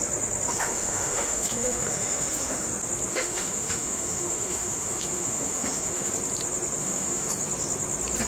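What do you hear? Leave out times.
Crickets trilling in one steady high-pitched band throughout.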